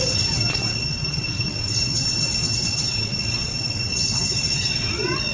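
Steady insect chorus held in two high pitches, with bursts of faster chirping partway through. A few faint short gliding calls come just after the start and again near the end.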